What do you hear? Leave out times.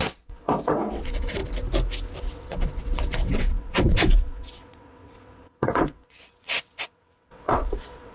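Hand tools working on a rusted Winchester 1895 rifle.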